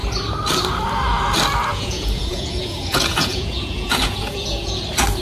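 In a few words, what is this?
hoe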